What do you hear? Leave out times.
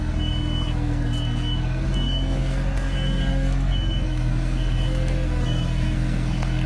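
Engine of a small tractor with a front blade running steadily as it works a gravel forest path.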